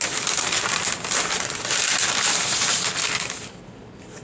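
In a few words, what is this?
paper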